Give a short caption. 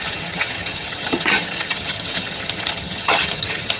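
Chopped green chilli, ginger and garlic sizzling in hot oil in an iron kadai: a steady frying hiss with scattered sharp crackles.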